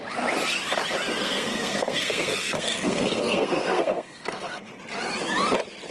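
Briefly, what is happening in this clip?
Losi LMT radio-controlled monster trucks racing on dirt.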